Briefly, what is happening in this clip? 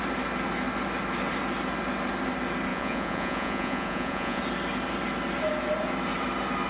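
Train in a station giving a steady, even running hum, with no clear rise or fall.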